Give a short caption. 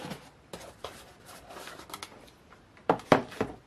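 Cardboard doll box being handled and turned over: scattered rustles, taps and scrapes of paperboard.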